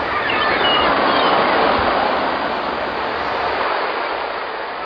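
Ocean surf, a wash of waves that swells over the first second and a half and then slowly fades away.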